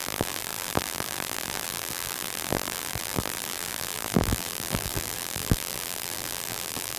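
Surface noise of an old film print's soundtrack: a steady hiss with scattered clicks and pops from dust and scratches on the film, one much louder pop nearly four and a half seconds in.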